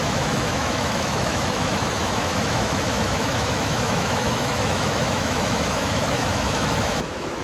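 Heavy rain falling steadily, a constant even hiss. About seven seconds in it suddenly drops to a quieter, duller hiss.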